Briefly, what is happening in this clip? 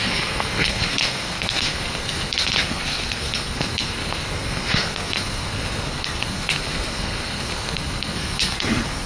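A small fire of split Douglas fir kindling crackling.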